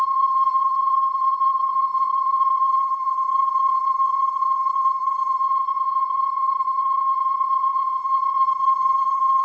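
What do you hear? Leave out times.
Steady 1 kHz test tone from a signal generator, played through the speakers of a 1965 Admiral stereo tuner-amplifier.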